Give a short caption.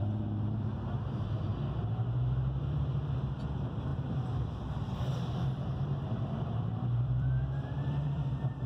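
Bus engine running with steady road and tyre noise, heard from inside the cabin while driving on a highway.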